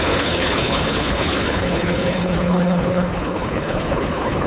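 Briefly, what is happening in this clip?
Steady city street noise of traffic, a constant rumble and hiss.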